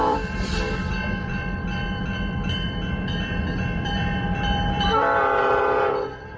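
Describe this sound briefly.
Crossing bell ringing steadily at a railroad grade crossing while the air horn of an approaching EMD GP38-2 diesel locomotive sounds the grade-crossing signal: long, long, short, long. The last blast is the loudest and ends as the locomotive reaches the crossing, under a low rumble from the train.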